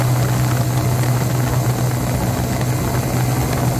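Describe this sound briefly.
Mutt Akita 125's single-cylinder engine running at road speed through a slash-cut exhaust repacked with glass fibre packing, mixed with heavy wind and road noise.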